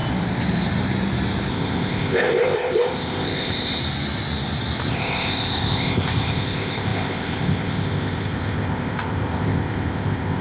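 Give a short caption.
Outdoor city street ambience: a steady low hum of traffic.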